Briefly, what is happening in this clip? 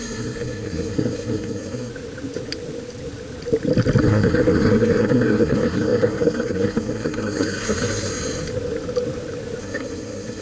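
Scuba diver breathing through a regulator underwater.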